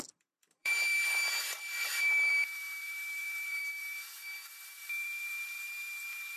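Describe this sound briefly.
A few knocks as the bell's rusty dome is set down and handled on the cabinet grate.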